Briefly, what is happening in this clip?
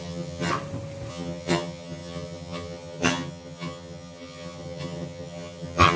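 Metal slotted spatula stirring grated coconut and chopped dry fruits roasting in ghee in a pan, with four sharp knocks of the spatula against the pan.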